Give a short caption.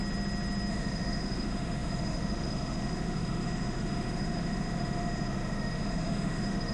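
Helicopter in flight heard from inside the cabin: the steady drone of the rotor and turbine engine, with a thin high whine over it.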